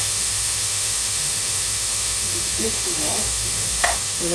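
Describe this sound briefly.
Tomato and chopped vegetables sizzling steadily in hot sesame oil in a pot while they are stirred with a wooden spoon.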